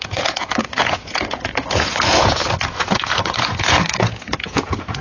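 A card-backed plastic blister pack of toy figures being torn open by hand: crinkling, crackling plastic with many sharp clicks, and a louder ripping stretch a little past one and a half seconds in.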